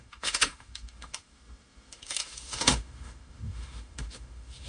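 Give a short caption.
Typing on a laptop keyboard: a few short runs of soft key clicks.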